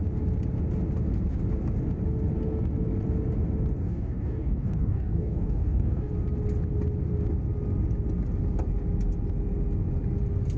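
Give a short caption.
Airbus A320 cabin noise on the ground after landing: a loud, steady low rumble of the jet engines and the rolling aircraft.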